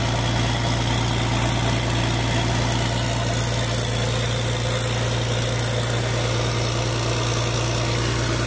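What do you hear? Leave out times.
Freshly overhauled Volvo D7E inline six-cylinder diesel engine of a wheel loader idling steadily.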